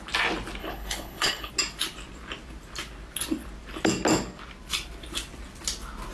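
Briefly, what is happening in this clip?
Close-up eating sounds: wet chewing and lip-smacking on braised pork eaten by hand.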